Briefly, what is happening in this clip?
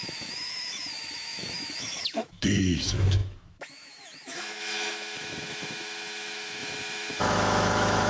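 Small handheld rotary power tool running, used to scrub and clean the inside of an electric golf-cart motor housing.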